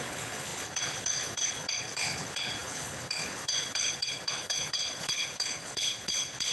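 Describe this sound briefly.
Metal transmission parts clinking as they are handled.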